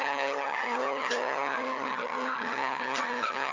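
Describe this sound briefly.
Car engine held at high revs while tyres squeal in a long skid, as in street drifting or a burnout.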